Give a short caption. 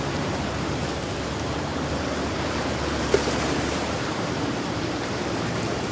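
Rough inlet waves and surf rushing, with wind buffeting the microphone and a low steady hum underneath.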